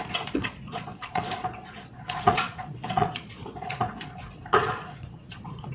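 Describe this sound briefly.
Eating by hand from stainless steel plates: chewing and mouth sounds, with many short irregular clicks and light clinks of fingers and a bowl on steel.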